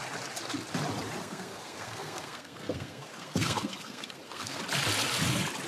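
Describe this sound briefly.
Water slapping and lapping against a small boat's hull, with wind buffeting the microphone in uneven gusts.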